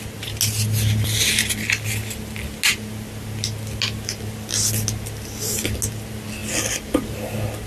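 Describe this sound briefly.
A sheet of origami paper being folded in half and creased flat by hand: faint crinkling, rustling and rubbing of the paper.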